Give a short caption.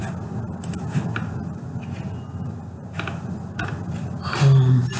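Scattered computer mouse clicks and scroll-wheel ticks over a steady low background hum.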